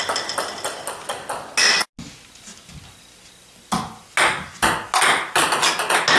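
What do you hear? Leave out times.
Table-tennis balls hit with paddles and bouncing on the table: quick runs of sharp, light clicks.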